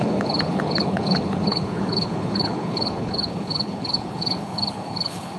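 A cricket chirping in an even rhythm, about two and a half short high chirps a second, over a steady low background hiss.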